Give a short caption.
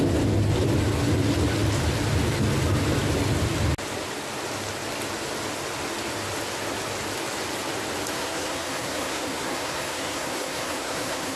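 Heavy rain falling steadily, a dense even hiss.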